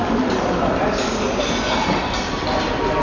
Rue Gabriel Péri, Saint-Denis, France - Outside Opticians, R. Gabriel Péri
This recording is one of a series of recording mapping the changing soundscape of Saint-Denis (Recorded with the internal microphones of a Tascam DR-40).